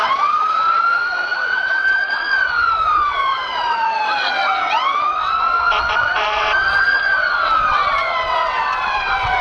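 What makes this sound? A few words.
siren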